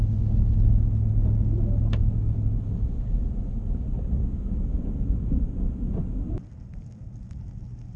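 Ford F-350 Super Duty plow truck heard from inside the cab while driving: a steady low engine drone and rumble. About six and a half seconds in, it drops suddenly to a fainter rumble of the truck heard from outside.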